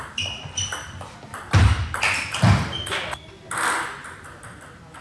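Table tennis ball clicking off rackets and the table in a rally, a string of sharp taps, with two heavier thuds around one and a half and two and a half seconds in.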